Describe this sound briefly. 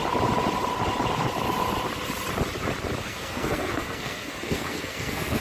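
Electric suburban train (EMU) running at speed, heard from its open doorway: wheels rattling over the rails.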